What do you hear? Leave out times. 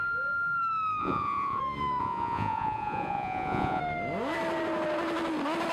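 A siren holds a high note.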